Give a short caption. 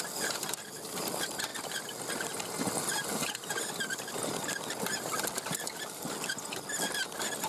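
Axial SCX10 1/10-scale RC truck driving on a gravel track: its electric motor and gear drive whine, rising and falling with the throttle, over the rattle and crunch of small tyres and a towed trailer on loose stones.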